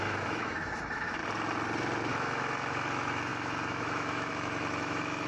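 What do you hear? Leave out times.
Excavator-mounted hydraulic vibro hammer running steadily as it vibrates a steel sheet pile down, with the Hyundai excavator's engine working under load.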